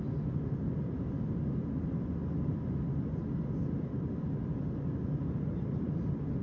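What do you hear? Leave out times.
Airbus A320's IAE V2500 turbofan engines heard from inside the cabin over the wing while climbing out after takeoff: a steady, loud low drone of engine and airflow noise with a faint steady whine above it.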